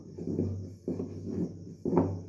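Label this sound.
rolling pin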